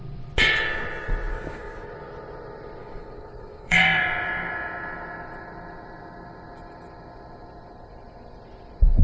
Sound effects > Other
waterphone tapping Jan172026
One minute of tapping sounds on the Waterphone. The Standard model, (e.g. not the "Whaler") built and signed in Hawaii by the patent-holder Richard A. Waters, the year 2000. Patent no. 3896696 Recording with standard mics on the Zoom H6.
waterphone, ambient, percussion